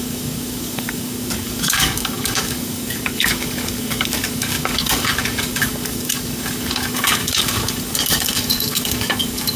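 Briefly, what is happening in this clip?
Black-capped lory moving about a wire cage: irregular clusters of sharp clicks and metallic clinks from its beak and feet on the bars, perches, hanging toys and water dish.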